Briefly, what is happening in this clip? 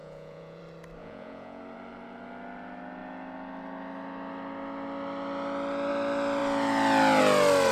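Moki S250 five-cylinder four-stroke radial engine of a large RC scale Lavochkin La-7 warbird running at high power.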